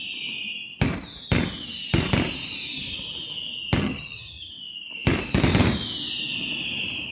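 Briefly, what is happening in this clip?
Fireworks display: a rapid barrage of bangs.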